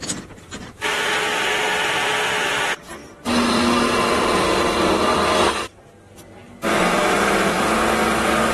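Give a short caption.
Milling machine spindle running while a drill cuts holes in an aluminum block, in short clips cut one after another. A steady machine whine at changing pitches, with two short quiet breaks between clips.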